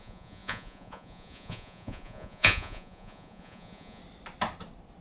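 A few separate metallic clicks and knocks from the Myford Super 7B lathe headstock as its back gear is taken out by hand, the loudest a sharp clunk about halfway through.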